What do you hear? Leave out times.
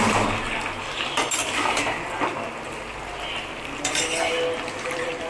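Steel spatula scraping and clinking against a steel kadai as goat meat is stirred in its own released juices during slow frying, with a few sharp metal clinks spread through.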